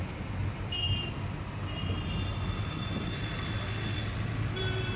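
Inside a car moving in dense city traffic: a steady low engine and road rumble, with vehicle horns sounding, briefly about a second in, held from about two to four seconds, and again near the end.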